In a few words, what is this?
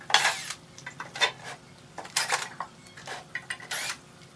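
metal case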